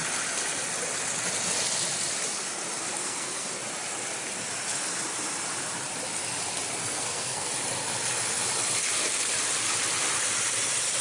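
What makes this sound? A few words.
stream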